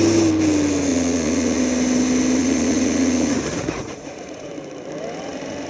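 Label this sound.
RC truck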